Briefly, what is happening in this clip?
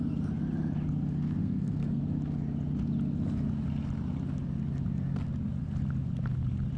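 A steady, low engine hum holding an even pitch throughout, with scattered crunching footsteps on a gravel path.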